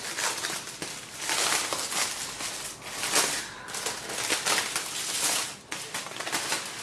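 Aluminium foil crinkling in several bursts as it is pulled open from around a baked marrow.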